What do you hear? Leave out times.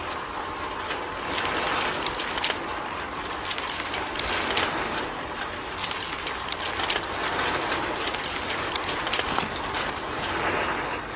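Miniature DIY sand-sifting machine running steadily: a small electric motor drives a crank arm that shakes a mesh sieve, with sand and small pebbles rattling and pouring through.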